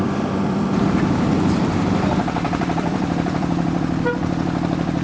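Engine of a moving road vehicle running steadily, heard from on board. Its pitch shifts about two and a half seconds in, after which it pulses evenly. A brief toot comes about four seconds in.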